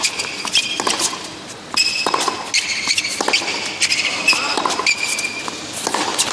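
Tennis rally on a hard court: racquets striking the ball and the ball bouncing, sharp knocks coming every half second to a second or so. Between the knocks are short high squeaks of players' shoes on the court surface.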